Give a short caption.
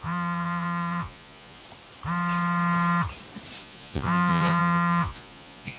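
Mobile phone buzzing with an incoming call.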